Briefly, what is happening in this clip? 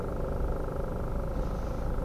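Car engine idling, heard from inside the cabin: a steady low hum while the car stands still.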